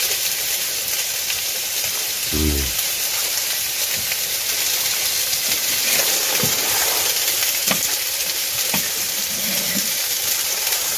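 Steak, bacon, onion and potato sizzling steadily in a frying pan, with small crackles of spitting fat. A brief hummed voice about two and a half seconds in.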